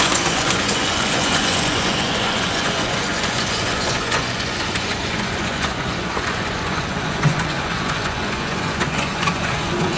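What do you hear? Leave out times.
Märklin HO model train running on the layout track: a steady motor hum with the wheels rumbling and clicking over the rails.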